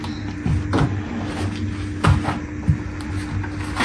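Light knocks and clicks of kitchen items being handled, about five scattered through, over a steady low hum.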